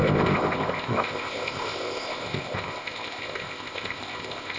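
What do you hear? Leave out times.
Scuba diver's exhaled regulator bubbles heard underwater.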